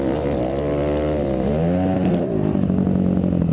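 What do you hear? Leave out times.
Motocross bike engine revving hard and dropping off again and again as the rider accelerates and brakes through the corners, heard from the rider's own helmet camera.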